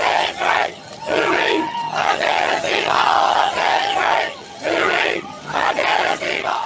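A crowd of football fans shouting and cheering in celebration of a win, many voices yelling over each other, with a long held yell rising out of it about a second in and again near the end.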